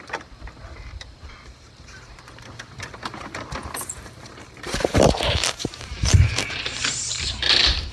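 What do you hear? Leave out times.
Handling noise from a phone being moved and covered.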